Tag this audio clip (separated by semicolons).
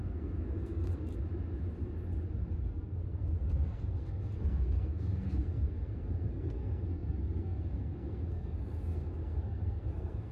doors-closing; doors-opening; field-recording; passengers; Tram